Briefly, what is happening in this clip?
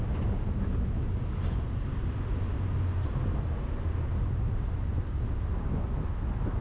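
Steady low wind rumble on the microphone of a camera riding on a moving bicycle, over the noise of street traffic.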